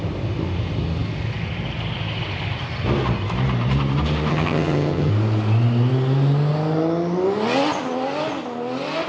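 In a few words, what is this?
car engine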